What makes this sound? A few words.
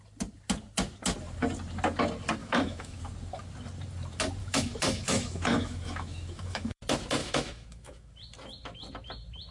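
knocking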